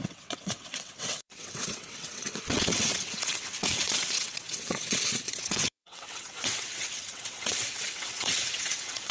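Footsteps through dry leaf litter and brush, with irregular sharp cracks and snaps of dry twigs and branches.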